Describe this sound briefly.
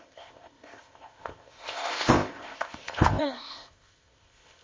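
Handling noise of a plastic toy convertible being moved and set down on a tile floor.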